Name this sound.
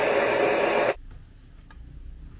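machine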